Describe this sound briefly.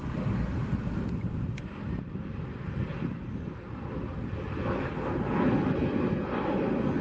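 Turbofan engines of jet airliners taking off and climbing out.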